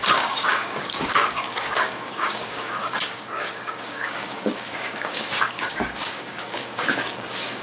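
A miniature pinscher and another dog play-fighting: a rapid, irregular run of short dog vocal noises and mouthing sounds, several a second.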